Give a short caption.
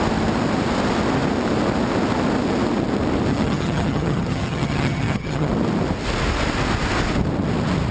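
Sea-Doo personal watercraft under way: water rushing along the hull and wind buffeting the microphone over the engine.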